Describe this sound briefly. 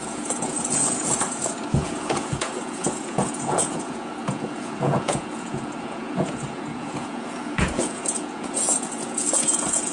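Ice cleats with metal spikes being handled: irregular clicks and light jangling clinks with some rustling, over a steady low hum.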